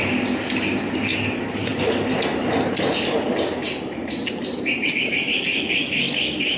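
Insects chirping in a fast pulsing rhythm, with scattered soft clicks and chewing sounds from someone eating.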